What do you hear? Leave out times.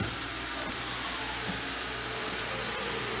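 Oxy-acetylene brazing torch flame running with a steady rushing hiss, with a couple of small knocks along the way.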